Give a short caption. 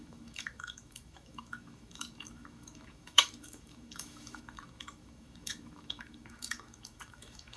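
Gummy bears being chewed with open-mouthed smacking: a steady scatter of short, wet mouth clicks and smacks, with a few sharper, louder clicks.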